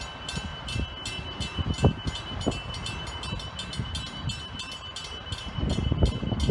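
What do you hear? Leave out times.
Electric suburban train standing nearby, giving a steady high whine with rapid, even ticking.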